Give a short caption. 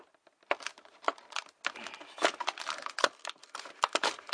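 Thin clear plastic blister packaging crinkling and crackling in irregular snaps as a launcher is pried out of its moulded tray.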